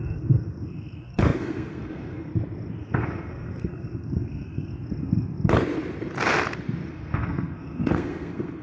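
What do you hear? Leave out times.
Fireworks and firecrackers going off.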